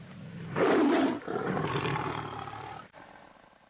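A large animal's roar: a loud surge about a second in, a second roar straight after a brief break, then trailing away into silence.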